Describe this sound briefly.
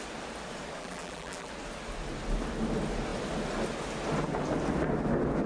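Steady rain falling.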